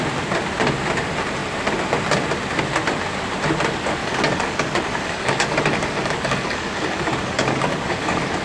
Heavy Rain
A recording of a heavy tain at night in Tyumen at 17.06.2022, 2:03 AM
Ypu can also hear water drops.
Drops, Nature, Rain, Splash, Water, Window